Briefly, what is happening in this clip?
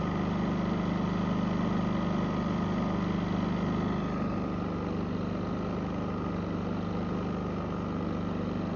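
Westinghouse iGen4500 inverter generator's single-cylinder four-stroke engine idling smoothly with a steady hum.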